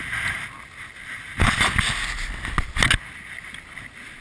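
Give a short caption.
Skis sliding and scraping over packed, chopped-up snow, with wind on the action camera's microphone.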